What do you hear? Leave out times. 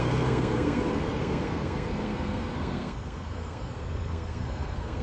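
Street traffic with double-decker buses driving past.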